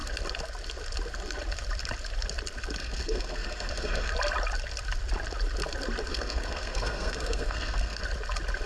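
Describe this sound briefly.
Muffled underwater water noise picked up by a submerged camera while snorkelling: a steady low rumble with gurgling and many scattered faint clicks.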